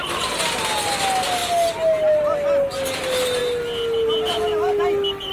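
A siren rises briefly, then winds slowly down in pitch as one long falling wail that ends near the close, over the talk of a crowd.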